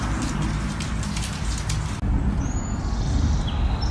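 Steady low rumble with scattered sharp clicks, then outdoor noise with a low rumble and a short run of quick bird chirps near the end.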